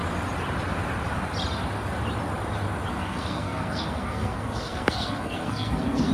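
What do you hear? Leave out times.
Steady distant rumble of an Airbus A330-300 jetliner with Rolls-Royce Trent 700 engines passing high overhead at cruising altitude, with small birds chirping now and then.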